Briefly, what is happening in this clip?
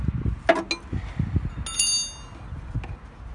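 Wind rumbling on the microphone.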